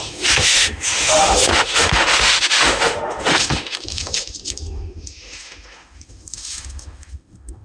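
Phone-microphone handling noise: the phone rubbing and scraping against a wool coat as it is moved, with sharp knocks, for about four seconds, then only faint rustles.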